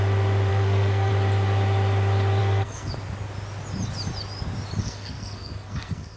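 A steady electrical hum with a strong low drone, like a fan or lamp ballast in a small tiled toilet room, cuts off about two and a half seconds in. Small birds then chirp and sing outdoors over light low rumbling, fading out near the end.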